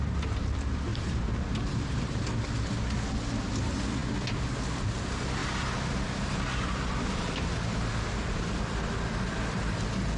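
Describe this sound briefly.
Steady low engine drone, several low pitches held together, over a continuous outdoor hiss.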